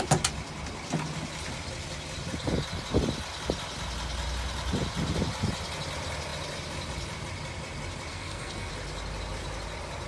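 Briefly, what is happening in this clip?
Steady low rumble of an idling vehicle engine.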